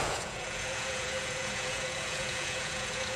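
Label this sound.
revolver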